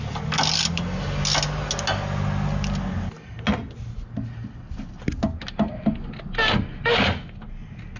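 Ratchet and socket extension working an engine-mount bolt under a Jeep XJ: a steady low hum for the first three seconds or so, then a series of metallic clicks and knocks, the loudest about seven seconds in.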